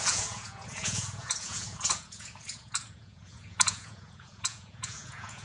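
Long-tailed macaque biting and chewing a piece of ripe yellow fruit: irregular smacks and crunchy bites, the sharpest about three and a half seconds in.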